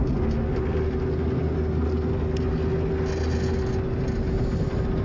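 Fishing boat's engine running with a steady hum that sets in abruptly and cuts off about five and a half seconds later.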